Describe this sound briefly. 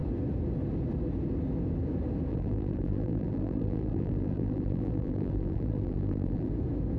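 Steady cabin noise of a jet airliner during its descent: engine drone and rushing airflow heard from inside the cabin, with a faint steady hum.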